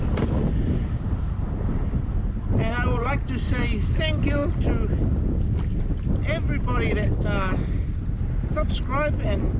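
Wind buffeting the microphone on open water, a steady low rumble, with a voice heard in short bursts from about three seconds in.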